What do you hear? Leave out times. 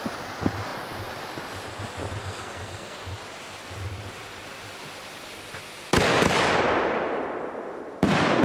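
Firework shells from steel mortar tubes: the hiss and rumble of a launch fading slowly.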